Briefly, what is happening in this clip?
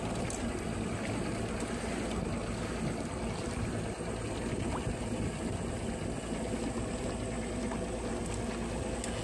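Boat outboard motor running steadily as a fishing boat moves across choppy water, with water rushing past the hull.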